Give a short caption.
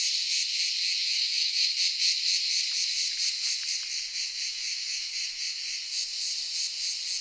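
Ambient soundscape opening with a dense, high, insect-like chirring that pulses rapidly and evenly.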